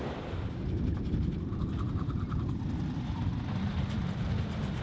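Wind buffeting the microphone: a steady, dense low rumble.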